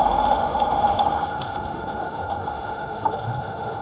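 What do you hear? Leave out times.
Underwater sound on a coral reef: a constant crackle of sharp clicks over a steady whine at several pitches, with low rumbling surges now and then.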